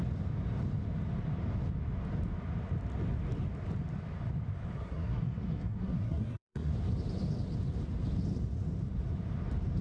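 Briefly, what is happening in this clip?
Strong gusting wind buffeting the camera's microphone, a loud, steady low rumble.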